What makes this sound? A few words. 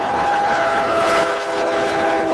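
train horn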